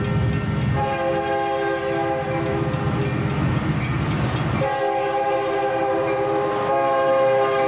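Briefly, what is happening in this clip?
Union Pacific diesel freight locomotive's multi-chime air horn sounding a series of long blasts as the train approaches, over the low rumble of the engines.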